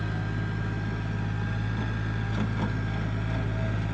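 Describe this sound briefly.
John Deere tractor engine running steadily, with wood debris cracking and scraping under the box blade as it drags brush across the ground.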